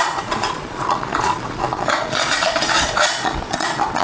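Round metal base of a table-top chandelier centerpiece being turned by hand onto its threaded metal pole, giving quick irregular metallic clinks and scrapes. The rattle is a sign the joint is not yet screwed down tight.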